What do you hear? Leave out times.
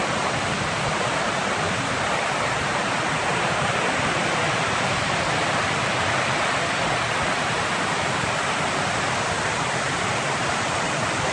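Stream water pouring over a low, sloping concrete weir in a shallow sheet: a steady, even rush of water.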